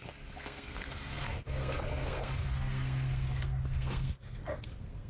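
Dog drinking fountain running while a Siberian husky laps water from its metal bowl: wet lapping clicks over a steady low hum that stops abruptly about four seconds in.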